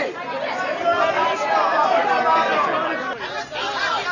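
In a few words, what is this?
crowd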